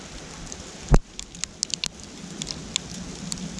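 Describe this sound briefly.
Scattered light ticks and taps at an irregular pace.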